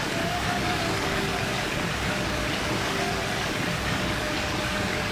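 Steady, even background hiss with no clear events, and a few faint held tones now and then.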